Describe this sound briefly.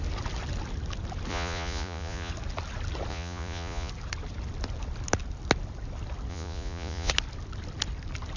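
Fire crackling with irregular sharp pops over a steady sound of running, pouring water with a low rumble.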